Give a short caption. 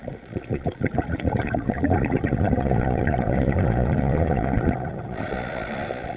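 A diver breathing underwater through a regulator.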